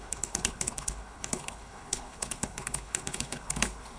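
Computer keyboard being typed on: a quick, irregular run of faint key clicks as a web address is typed out, with a brief pause about halfway.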